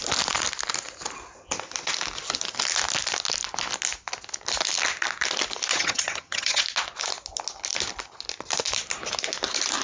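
Foil wrapper of a Pokémon Celebrations booster pack crinkling and tearing as it is torn open and handled, in irregular crackly spurts with brief pauses.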